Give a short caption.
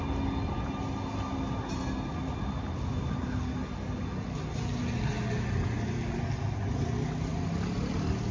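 A tram passing close by on a wet street amid steady traffic noise.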